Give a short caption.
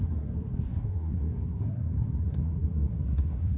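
Steady low rumble of a moving car, engine and road noise, heard from inside the cabin, with a few faint clicks.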